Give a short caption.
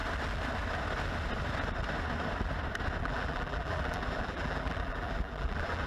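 Motorcycle running at road speed, with wind rushing over the microphone.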